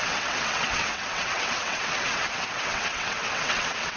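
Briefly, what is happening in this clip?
Heavy rain falling steadily on a roof, with water running off its edge in streams: an even, unbroken hiss.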